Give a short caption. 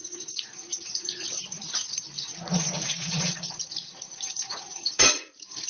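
Batter-coated kebab frying in hot oil in a small pan, sizzling and crackling steadily.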